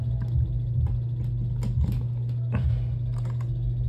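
Irregular clicks and knocks of hands working a Lasko oscillating fan's plug, cord and control knob, over a steady low hum.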